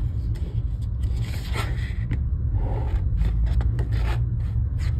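Pages of a paper album photo book being turned by hand: several short papery swishes and rubs as the sheets slide past each other.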